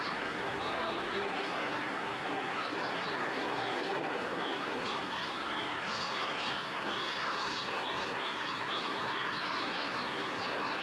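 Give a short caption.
Outdoor ambience by a small stream: a steady rushing hiss, with frequent short, high chirps from small birds.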